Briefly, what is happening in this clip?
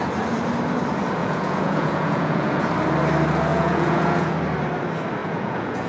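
Diesel engine of a Jelcz 120M city bus with a manual gearbox, heard from inside the passenger cabin while driving.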